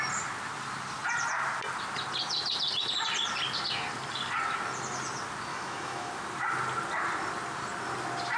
Hackney Marsh, London, Greater London, UK - Sunrise recording of wildlife
Stereo recording at sunrise